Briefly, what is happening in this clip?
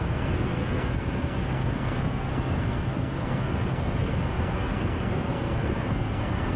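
Vehicle travelling along a road: steady wind and road noise with a low hum, and a faint high whine that slowly rises and falls.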